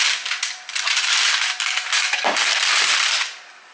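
Baking paper crinkling and crackling as cookie dough is spooned onto it, in two stretches that stop shortly before the end.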